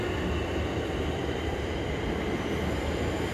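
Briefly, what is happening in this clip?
Southeastern electric multiple-unit train pulling away from the platform: its traction motors whine in several tones that climb steadily in pitch as it gathers speed, over a rumble from the wheels that grows louder.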